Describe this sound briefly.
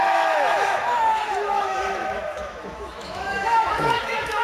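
Overlapping shouts and calls from players and spectators, with the thuds of a futsal ball being kicked and bouncing on a sports-hall floor, echoing in the hall.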